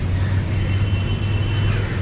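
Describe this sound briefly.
Steady low rumble of road traffic.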